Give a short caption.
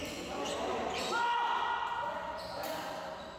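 Badminton rally: repeated sharp racket strikes on a shuttlecock, echoing in a large sports hall, with players' voices in between.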